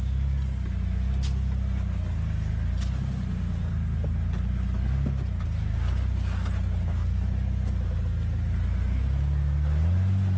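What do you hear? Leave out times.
Jeep Wrangler engine running.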